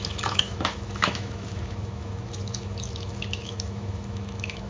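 Water poured from a glass measuring cup onto fine cat litter: faint trickling and dripping with a few soft ticks, loudest in the first second and a half.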